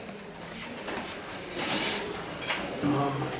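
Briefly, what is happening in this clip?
Indistinct conversation of several people around a meeting table, with scattered sharp clicks and knocks of objects handled on the table.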